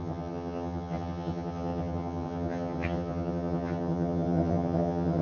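Outboard motor on a small inflatable boat running steadily under way, with an even, fast-pulsing hum. A short knock comes right at the start.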